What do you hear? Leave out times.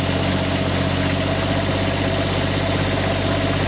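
Small wooden fishing boat's engine running steadily at low speed, an even low hum that does not change in pitch.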